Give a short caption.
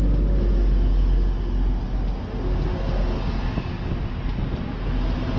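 Two coupled Class 185 diesel multiple units running past along the platform: a steady low diesel drone with wheel and rail noise.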